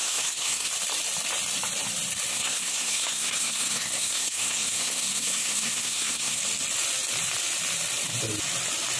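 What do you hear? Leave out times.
Chopped onions frying in hot oil with a steady sizzle, a wooden spatula stirring them through the pan.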